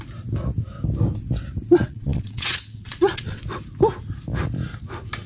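Rotting mangrove wood being pried and torn apart by hand, with repeated cracking and splintering and a sharp snap about two and a half seconds in. A few short yelps cut through, the loudest sounds here.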